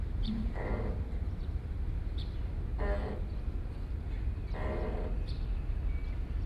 鹽埕區, Kaohsiung City - In the dock
In the dock, Birds singing
Kaohsiung City, Yancheng District, 真愛碼頭, 14 May, 05:47